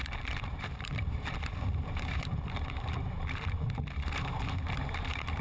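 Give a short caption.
Water splashing and rushing around an OC2 outrigger canoe as it is paddled through chop, over a heavy rumble of wind on the microphone.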